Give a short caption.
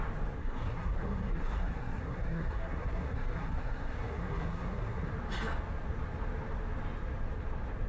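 Steady low rumble of strong wind and heavy sea aboard a vessel in very rough weather.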